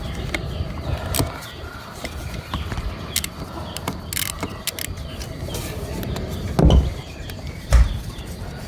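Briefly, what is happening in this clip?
Scattered metallic clicks and knocks of hand tools on the engine as the cam chain tensioner is loosened and taken off a Linhai 300 ATV engine during teardown.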